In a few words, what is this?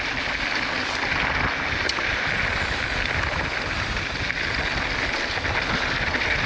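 mountain bike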